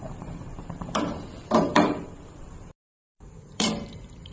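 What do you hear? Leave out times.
Water boiling in a stainless steel pot, a steady hiss with a metal spoon clanking sharply against the pot several times. After a break the hiss is gone, and a few more metal knocks follow as cookware is handled on a gas stove.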